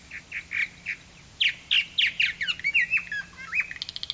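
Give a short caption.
Purple martin singing.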